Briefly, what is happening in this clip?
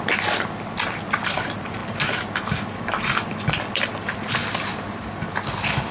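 Two Welsh corgis biting and chewing watermelon slices off plates: many short, irregular wet crunches of flesh and rind.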